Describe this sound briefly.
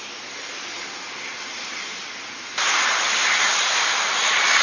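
C-130 Hercules four-engine turboprop transports taxiing, engines and propellers running steadily.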